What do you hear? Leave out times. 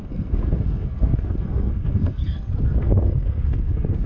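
Wind buffeting the microphone while a boat runs across open water.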